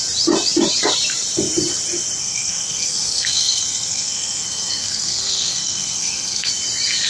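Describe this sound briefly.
Steady high-pitched chorus of insects over a rice paddy.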